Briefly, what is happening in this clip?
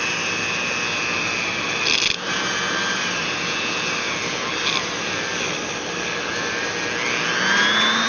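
Dremel rotary tool spinning a bristle brush inside a motorcycle cylinder head's exhaust port, scrubbing out carbon buildup.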